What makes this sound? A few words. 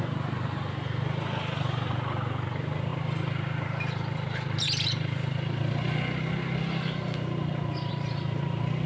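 motorcycle engine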